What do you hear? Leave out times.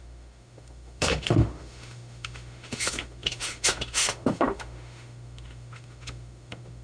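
Irregular clicks and knocks of hand tools working on a tube amplifier chassis during desoldering.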